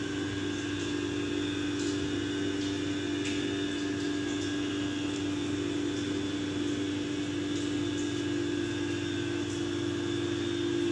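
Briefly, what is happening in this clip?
Steady hum from a running motor or fan, unchanging throughout.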